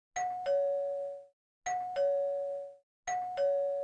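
A two-tone "ding-dong" doorbell-style chime sounded three times, about a second and a half apart, each a higher note followed by a lower one.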